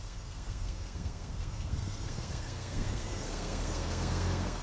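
1976 Chevy Blazer's engine running at idle, a little louder shortly before the end.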